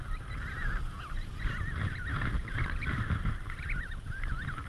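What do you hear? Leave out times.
Emperor penguin colony calling: a continuous chorus of many overlapping wavering calls, with wind rumbling on the microphone.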